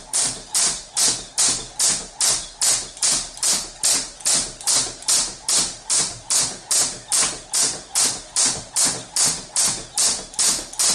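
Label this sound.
jump rope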